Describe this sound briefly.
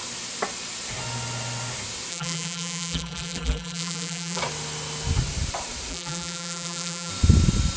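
Tormach PCNC 1100 CNC mill tapping holes in steel with a spiral-flute tap: the spindle motor hums in short spells that start, stop and change pitch hole by hole, over a steady hiss with faint whines and scattered clicks.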